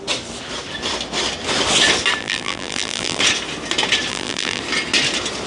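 Irregular metallic clinks and knocks of hands and boots on steel scaffold tubes and fittings as a person climbs up a scaffold.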